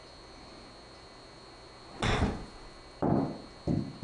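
A wedge striking a golf ball off a simulator hitting mat, a sharp crack about two seconds in, followed about a second later by a second sharp thud and a softer knock near the end.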